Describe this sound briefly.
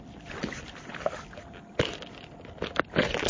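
Fishing tackle being handled while the lure is changed: irregular rustles, knocks and sharp clicks, busiest in the first two thirds.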